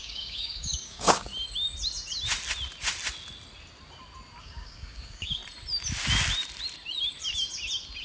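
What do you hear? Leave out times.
A miniature metal shovel scraping and digging into sand in a few separate strokes.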